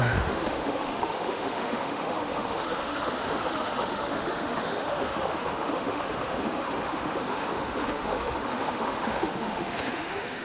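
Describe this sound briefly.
Shallow creek running over rocks and stepping stones.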